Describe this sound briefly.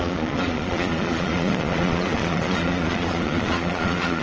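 A passenger train's coaches rolling past close by with a steady rumble and rattle of wheels on rail.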